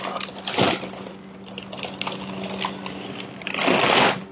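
A cardboard cereal box being handled and opened: scattered taps and crinkles of cardboard, with a louder crinkling rustle about four seconds in.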